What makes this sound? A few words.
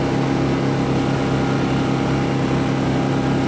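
engine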